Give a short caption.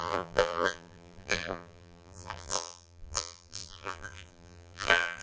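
Plastic slime containers handled and opened: a run of short crinkles, clicks and tearing sounds.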